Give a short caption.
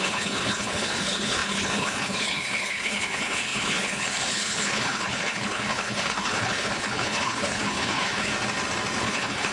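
Hyd-Mech S-20A Series II horizontal band saw running, its blade feeding down and cutting through a steel tube under flowing coolant. A steady machine hum and hiss.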